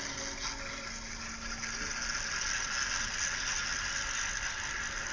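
Fishing reel spinning as a hooked salmon pulls line off it, a steady whirring hiss.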